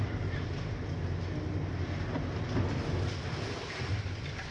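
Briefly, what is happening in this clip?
Hitachi 870 LCR demolition excavator at work: its Isuzu six-cylinder diesel runs steadily under load while the hydraulic crusher on its boom breaks concrete. Irregular knocks and clatter of cracking and falling debris come through it.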